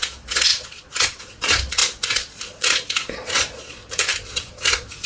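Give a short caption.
Hand-twisted pepper grinder grinding black peppercorns.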